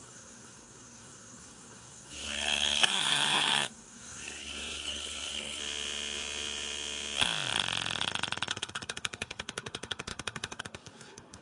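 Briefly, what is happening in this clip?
Image-shifting actuator from a DLP rear-projection TV, driven electrically from a signal generator.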